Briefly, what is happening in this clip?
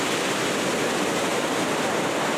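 Heavy ocean surf from a typhoon swell.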